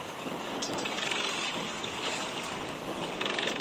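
Wind buffeting the microphone over the wash of choppy water, a steady rushing noise.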